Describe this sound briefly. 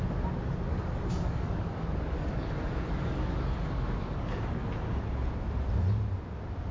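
Steady low rumble of road and traffic noise heard while riding a bicycle, with a couple of short sharp clicks.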